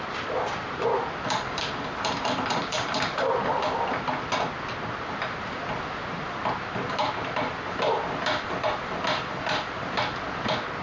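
Repeated clicks from the hand-turned belt-tensioning handle of a homemade belt grinder, a treadmill's manual speed-control handle that winds a cable to pivot the motor and tighten or slacken the belt. The clicks come in irregular runs of about two a second, with a pause of a couple of seconds near the middle.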